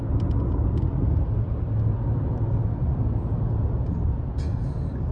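Steady low rumble of road and engine noise inside a car's cabin while driving, broken by a moment of total silence near the end.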